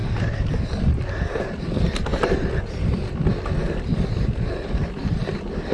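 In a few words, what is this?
mountain bike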